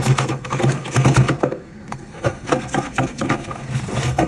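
Wire whisk beating flour into pancake batter in a plastic bowl: a rapid, even clicking and scraping of the wires against the bowl, easing off briefly about two seconds in before picking up again.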